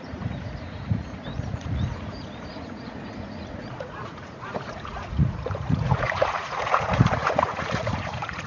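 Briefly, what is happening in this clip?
Herabuna (Japanese crucian carp) splashing and thrashing in shallow, reedy water during their spawning run, in repeated bursts of splashing with quieter gaps between.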